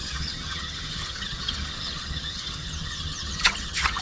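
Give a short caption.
River water trickling and sloshing.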